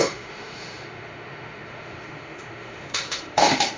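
Steady faint kitchen hiss with a short click early on. A few sharp clicks and knocks follow about three seconds in, from utensils handled as garam masala is added to the cooked dal in a metal pot.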